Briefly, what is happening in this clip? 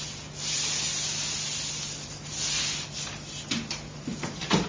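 Paint roller on an extension pole rolling water-thinned emulsion paint onto a wall.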